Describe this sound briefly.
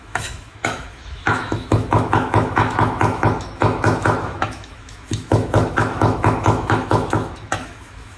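A broad cleaver chopping on a wooden chopping board, mincing raw fish into paste for fish cakes.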